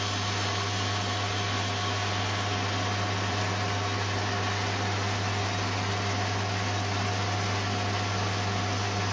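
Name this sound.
metal lathe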